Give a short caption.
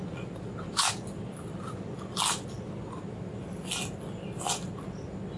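Close-up crunching of thin and ridged potato chips being bitten and chewed.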